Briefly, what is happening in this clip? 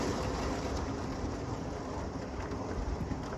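Steady moderate to heavy rain falling, an even hiss with a low rumble beneath it.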